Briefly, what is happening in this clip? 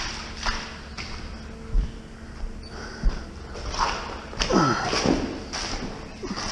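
Scattered knocks and handling noises with low mumbling and breathing as a petrol power screed is got ready on wet concrete.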